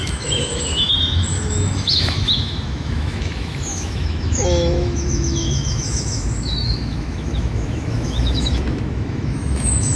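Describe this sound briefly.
Small birds chirping and twittering in short, high-pitched calls throughout, over a low steady rumble.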